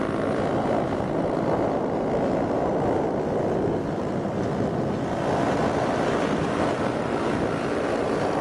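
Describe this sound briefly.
VéloSoleX mopeds' small single-cylinder two-stroke engines running at a steady cruising speed, with a steady hum that wavers slightly in pitch.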